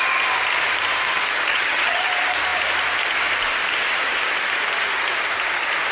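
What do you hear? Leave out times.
Concert audience applauding steadily, gradually getting a little quieter.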